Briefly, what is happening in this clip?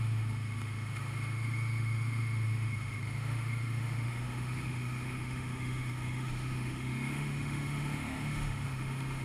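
ATV engine running steadily under way on a dirt trail.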